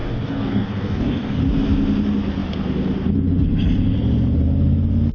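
Road traffic and vehicle engine noise, steady with a low hum underneath, cutting off abruptly near the end.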